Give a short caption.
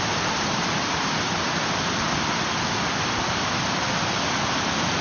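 Small waterfalls cascading over rock ledges: a steady, even rush of falling water.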